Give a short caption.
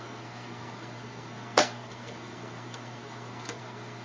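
Scattered sharp clicks and taps of small screws, a screwdriver and a metal light bracket being handled and fitted, about eight in all.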